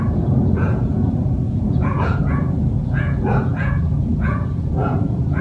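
Dogs barking in an uproar, short barks over and over at about two a second, over a steady low rumble.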